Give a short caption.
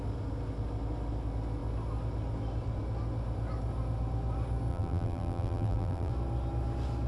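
Solaris Urbino 18 IV articulated bus, DAF diesel engine with Voith Diwa 6 automatic gearbox, accelerating under way.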